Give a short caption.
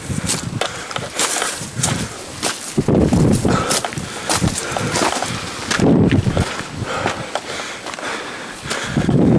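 Footsteps on loose stone and grit down a steep path, with knocks and scrapes from a hand-carried camcorder.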